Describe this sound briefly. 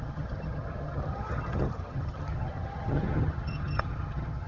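Wind rushing over the microphone while riding a Begode A2 electric unicycle, with a thin whine from the hub motor that rises and falls as speed changes.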